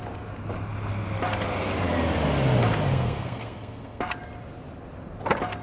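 A motor vehicle passing by, its sound swelling and fading over a few seconds with the engine note falling in pitch as it goes past. A few sharp knocks follow near the end.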